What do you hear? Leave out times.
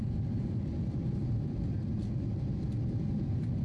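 Cabin noise inside a Boeing 777-300ER climbing after takeoff: the steady, loud roar of its GE90 engines and rushing air.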